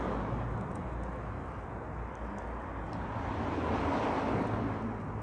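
Passing road traffic: the rush of one vehicle fading at the start and another swelling and passing about three and a half seconds in.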